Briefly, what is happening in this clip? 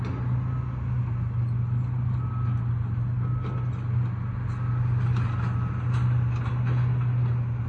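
Diesel engine of a demolition excavator running steadily, with scattered knocks and crunches of debris.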